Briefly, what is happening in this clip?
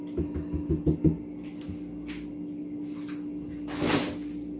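Cardboard box of dry pancake mix being tipped and shaken out into a ceramic mixing bowl.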